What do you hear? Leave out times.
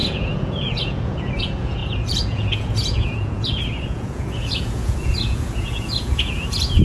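Small birds chirping.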